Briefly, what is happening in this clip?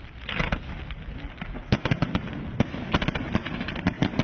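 Professional fireworks display: aerial shells launching and bursting in a dense, continuous barrage.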